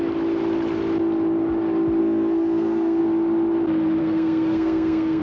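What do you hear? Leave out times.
Outboard motor running steadily as it pushes a drum-and-timber raft ferry across a river, with water rushing underneath.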